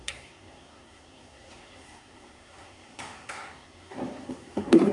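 Grey plastic outer cover of a Canon LBP2900 laser printer being pushed onto the chassis and snapped into place: scattered plastic clicks and knocks, the loudest cluster near the end.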